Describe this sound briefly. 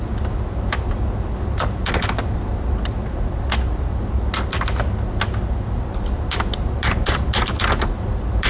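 Computer keyboard being typed on.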